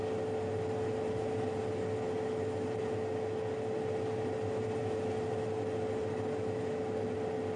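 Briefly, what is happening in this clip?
Oven running while cookies bake.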